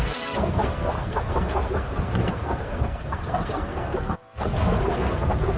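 Wind rumbling on the microphone over water noise from a small pedal boat being paddled, with a brief dropout about four and a half seconds in.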